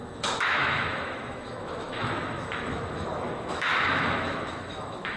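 Pool balls being struck and knocking together on the table: a sharp crack about half a second in and another about three and a half seconds in, each followed by a fading rattle as the balls roll.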